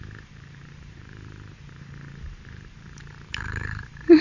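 Domestic cat purring steadily and softly close to the microphone while being stroked, a contented purr. A brief rustle comes just before the end, and a louder voice breaks in at the very end.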